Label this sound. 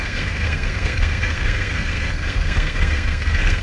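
motorcycle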